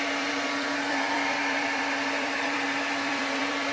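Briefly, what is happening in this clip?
Handheld hair dryer running steadily, blowing air across wet acrylic paint, with a constant hum under the rush of air.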